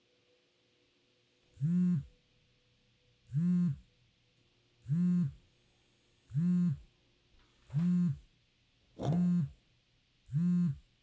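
Smartphone vibrating on a wooden countertop for an incoming call: seven low buzzes, each about half a second long, coming about every second and a half, the pitch swelling up and down with each one. A short sharp click follows near the end.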